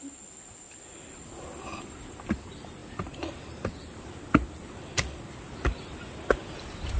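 Insects buzzing in a steady high-pitched drone, joined by footsteps at about one and a half steps a second from about two and a half seconds in to near the end.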